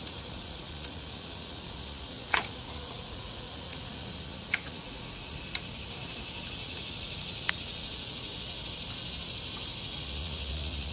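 Four short, light clicks as a spark plug wire boot is pushed and snapped onto its terminal on the ignition coil pack, over a steady high hiss. A brief low hum comes in near the end.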